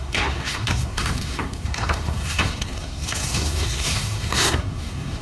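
Ink-wet paper stencil being peeled off a freshly screen-printed cotton tote bag: a series of short paper rustles and crackles with small handling clicks, densest near the end.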